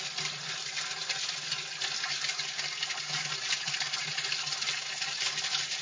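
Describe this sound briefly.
Water from an aquaponics grow bed's running bell siphon pouring and splashing steadily into the fish tank below, the falling stream aerating the tank water.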